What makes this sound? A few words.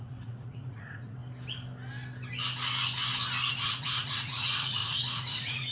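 lorikeet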